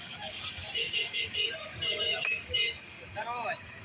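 Busy street: background chatter of people with traffic noise and several short vehicle horn toots.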